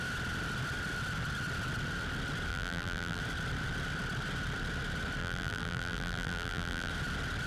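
Indian 101 Scout V-twin motorcycle running steadily at road speed, its engine rumble mixed with heavy wind rush on the bike-mounted microphone. A steady high-pitched whine sits over it.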